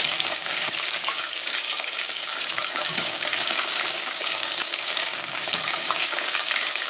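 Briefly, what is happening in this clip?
Starch-coated chicken wings deep-frying in hot oil, a steady crackling sizzle, while a wire spider strainer stirs them with a few faint light scrapes.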